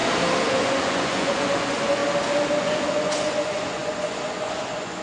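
Daewoo EMU500 electric multiple unit accelerating away from the platform: a steady whine slowly rising in pitch over the rumble of wheels on rail, fading as the train draws off, with a couple of faint clicks.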